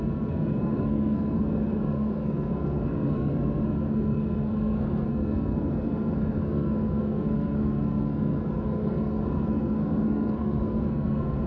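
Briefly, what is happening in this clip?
Steady cabin noise of an Airbus A320-200 heard from inside at a window seat: a constant engine drone and airflow rumble with several steady hums held at one pitch, running at unchanging power.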